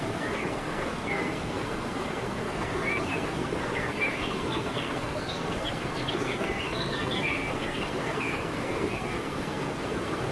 Mnt des Moulins, Serrières-en-Chautagne, France - Eaux vives
Les eaux vives de Lapeyrouse au dessus de Serrières en Chautagne, source d'énergie des moulins d'antan.
Auvergne-Rhône-Alpes, France métropolitaine, France, 3 June 2022, ~17:00